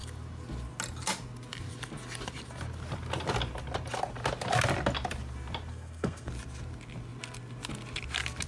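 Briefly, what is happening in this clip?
Sizzix Big Shot die-cutting machine being worked: scattered clicks and knocks as the cutting plates, metal die and cardstock are handled.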